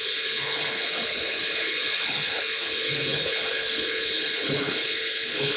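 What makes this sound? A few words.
CNC router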